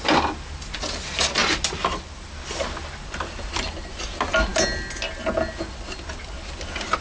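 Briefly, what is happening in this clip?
Small belt-driven metal lathe.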